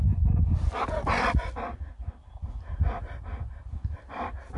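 Alaskan malamute panting with open mouth, a series of breathy huffs, the strongest about half a second in.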